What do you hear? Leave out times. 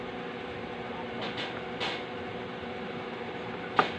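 Small handling noises at a soldering bench.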